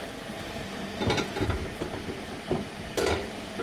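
A ladle stirring sugar syrup in a pot, clinking and scraping against the pot in a few short knocks, with one sharp, louder knock about two and a half seconds in.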